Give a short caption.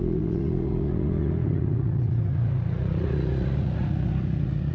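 A motor vehicle's engine running steadily close by.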